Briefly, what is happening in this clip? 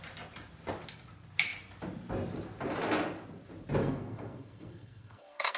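Scattered knocks and clatter of a 2x4 being handled against the wall.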